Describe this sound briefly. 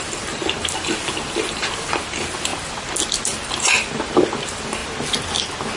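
Close-miked chewing and wet mouth sounds of a person eating fufu with ogbono soup, with soft smacks and clicks scattered throughout. One louder, low bump comes late on.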